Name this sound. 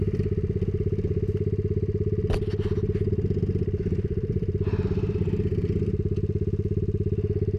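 pit bike engine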